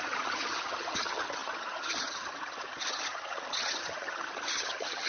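Small creek trickling steadily over rock, with about five crunching footsteps on dry leaves and stony ground, roughly one a second.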